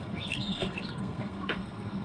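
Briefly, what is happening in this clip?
Hard-boiled eggs being peeled by hand: a run of sharp clicks and crackles of breaking shell.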